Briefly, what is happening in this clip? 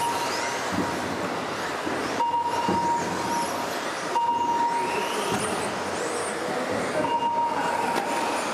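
Radio-controlled off-road buggies racing on a carpet track: their motors whine, rising and falling with the throttle, over a steady reverberant din.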